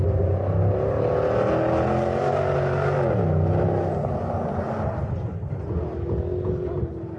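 First-generation Ford SVT Raptor pickup's V8 accelerating along a dirt track and passing close by, its engine note rising and growing louder, then dropping in pitch as it goes past about three seconds in and fading as it drives away.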